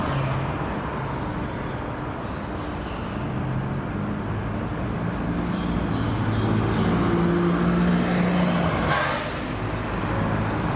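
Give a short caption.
Steady heavy road traffic: cars and larger vehicles passing continuously on a busy road.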